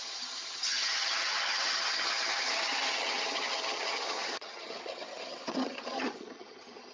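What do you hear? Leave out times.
A little water hitting a hot frying pan holding pork skin, hissing and spattering as it turns to steam.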